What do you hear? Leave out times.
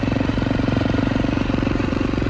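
2020 Kawasaki KX450's single-cylinder four-stroke engine running on its newly installed battery, idling steadily.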